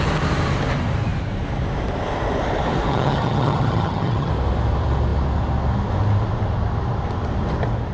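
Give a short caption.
Semi-tractor's diesel engine pulling a loaded curtain-side trailer and passing close by, its note rising and falling as it works through the gears.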